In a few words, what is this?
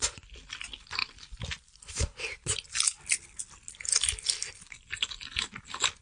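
eating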